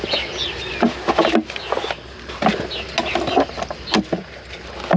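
Farrier's rasp scraping across a horse's hoof wall in short, uneven strokes, about seven of them, as the outer wall is dressed and smoothed from the top.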